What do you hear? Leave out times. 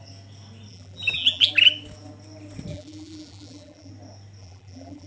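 Ruby-throated bulbul (kutilang emas) giving short falling whistled calls.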